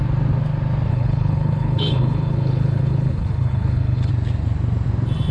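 Vehicle engine running steadily while moving through city traffic, with short high beeps about one and a half seconds in and again near the end.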